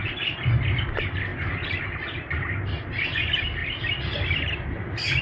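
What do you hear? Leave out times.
English (exhibition-type) budgerigars chattering and warbling without a break, with frequent sharp high chirps mixed in.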